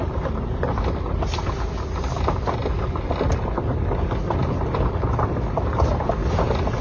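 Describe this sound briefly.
Car driving slowly on a gravel dirt road, heard from inside the cabin: a steady low engine and road rumble with scattered clicks of gravel under the tyres.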